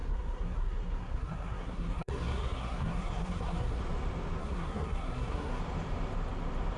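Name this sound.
traffic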